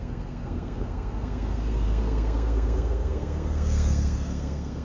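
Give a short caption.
Road traffic on a main road: vehicles pass one after another, each swelling and fading away, over a steady low engine hum.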